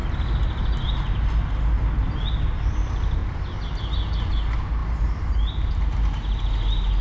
all the mornings of the ... - jun 9 2013 sunday 09:23
Maribor, Slovenia, 9 June